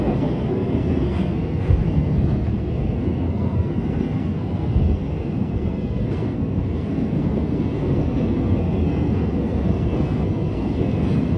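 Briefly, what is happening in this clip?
A freight train's diesel locomotives sound a short horn blast.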